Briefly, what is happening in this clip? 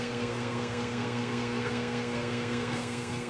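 Crankshaft grinding machine running: a steady motor hum under the hiss of the grinding wheel and coolant on a Triumph 650 unit crankshaft journal. The journal is damaged and out of round.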